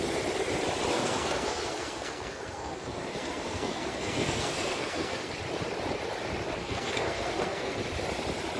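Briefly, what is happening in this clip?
Shallow surf on a sandy beach: small waves breaking and washing in.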